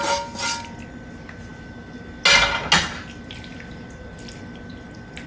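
A serving spoon scooping sauced penne into a glass baking dish: a few soft clinks and wet squelches, then a loud clatter of the spoon against the dish about two and a half seconds in, and a smaller knock half a second later.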